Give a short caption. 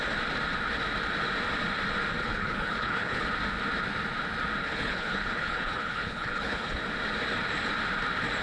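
Skis running over groomed piste snow with wind rushing past the microphone.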